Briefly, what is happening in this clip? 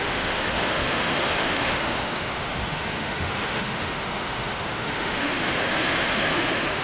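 A person blowing onto a smouldering chaga coal in a wood-shaving tinder bundle to bring it to flame.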